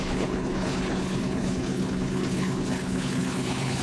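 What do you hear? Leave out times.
Propeller engine of a Blériot XI replica monoplane running steadily at takeoff power as it lifts off and flies low along the runway.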